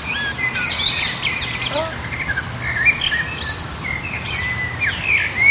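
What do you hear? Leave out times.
Many small songbirds chirping and twittering continuously, with a couple of brief high, rapid trills, over a faint steady low background hum.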